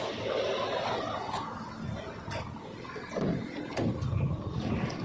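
Car door being opened, with two clunks about half a second apart a little past the middle, over a faint steady outdoor background.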